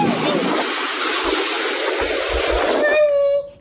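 Wind and rain rushing, a dense steady hiss that follows a line of speech in the first second and cuts off suddenly about three seconds in, giving way to a held voice.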